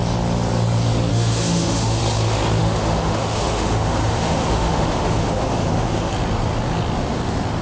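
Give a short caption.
Roadside traffic noise.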